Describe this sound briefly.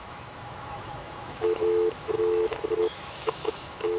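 Uniden DCX150 DECT 6.0 cordless handset at the edge of its range: a steady two-tone telephone signal comes through the handset in broken, irregular stretches, cutting in and out as the link to the base drops.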